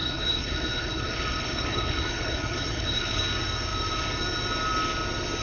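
Norfolk Southern freight train rolling past: diesel locomotives and freight cars give a steady low rumble, with a steady high-pitched whine over it.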